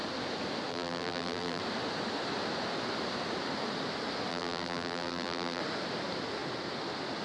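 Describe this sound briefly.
Waterfall in heavy flow, whitewater pouring over rocks with a steady rushing noise.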